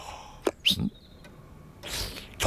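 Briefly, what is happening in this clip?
A man eating pizza: chewing and lip-smacking mouth sounds, a string of short wet clicks and smacks with a couple of brief low murmurs of enjoyment.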